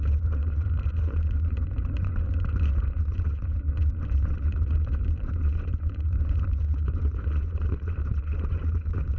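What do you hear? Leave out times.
Wind buffeting an action camera's microphone while mountain biking on a dirt track: a loud, steady low rumble, with the crunch and rattle of the bike rolling over gravel underneath.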